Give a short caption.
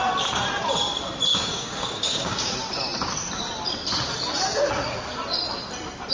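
Live basketball play in a gym: sneakers squeaking in short bursts on the hardwood floor, the ball bouncing, and players calling out indistinctly, all echoing in the large hall.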